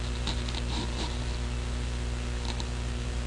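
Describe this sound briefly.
Steady low electrical hum with light hiss from the recording setup, with a few faint ticks.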